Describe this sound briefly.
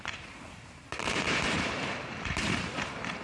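Display fireworks going off: aerial shells bursting with sharp bangs over a bed of crackling stars.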